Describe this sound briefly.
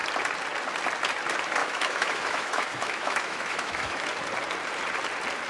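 An audience applauding.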